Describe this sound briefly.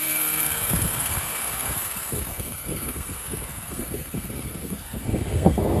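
Roban Super Scale 800 Bell 412 radio-controlled model helicopter flying, its rotors and drive giving a steady high whine.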